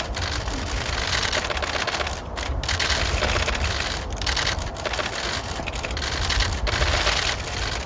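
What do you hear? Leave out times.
Camera shutters from several cameras firing in rapid continuous bursts, the clicks overlapping into a dense clatter, over a steady low rumble.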